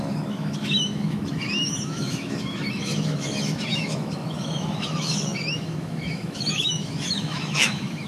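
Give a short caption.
Many small birds chirping and twittering in quick, scattered calls throughout, over a steady low hum.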